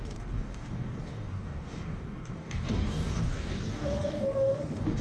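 City street noise dominated by a low vehicle rumble, which grows louder about halfway through, with a brief steady tone shortly after.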